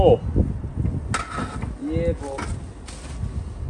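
Short snatches of indistinct speech, with a sharp knock about one and a half seconds in and a brief rustle near three seconds.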